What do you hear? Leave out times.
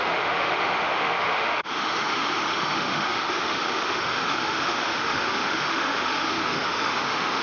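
MAN fire engine's diesel engine idling steadily.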